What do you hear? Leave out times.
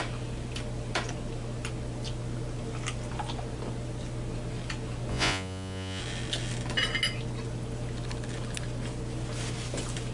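Eating at a table: a fork clicks now and then against a plate, with chewing sounds between. A steady low hum runs underneath.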